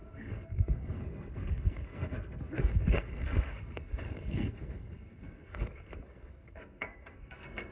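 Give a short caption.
Wind buffeting an action camera's microphone as a low, steady rumble. Irregular knocks and clicks come from the camera being handled and bumped as it moves, with a brief murmured voice now and then.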